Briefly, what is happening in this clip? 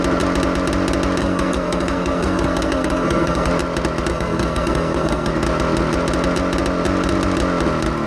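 Arctic Cat 440 Snow Pro snowmobile's two-stroke engine running just after a cold start.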